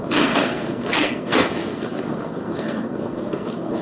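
Paintbrush bristles scrubbing chalk paint onto a wooden dresser drawer in short swirling strokes, faint, with a few louder strokes in the first second and a half.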